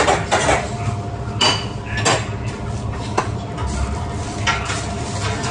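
Kitchenware being handled on a counter: a short run of clattering at the start, then a few single sharp knocks and clinks spaced about a second apart, over a steady low hum.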